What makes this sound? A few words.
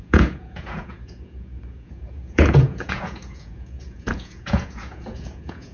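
meat pieces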